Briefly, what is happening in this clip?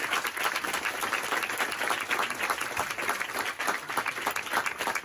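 Audience applauding.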